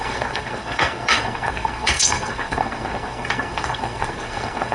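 Metal kitchen utensils clicking and clinking against cookware, with sharp clicks about a second in and again about two seconds in.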